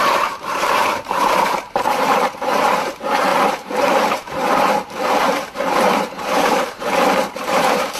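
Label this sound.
polishing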